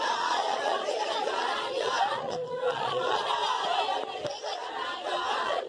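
A group of children and adults shouting and cheering together, many voices at once without a break.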